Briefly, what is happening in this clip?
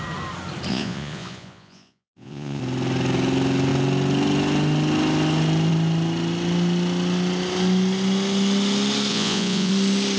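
Diesel Dodge Ram pulling truck under full throttle hauling a sled.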